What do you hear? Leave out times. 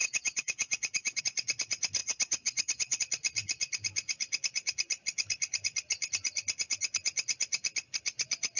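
Walang kecek katydid stridulating: a fast, even train of ticks.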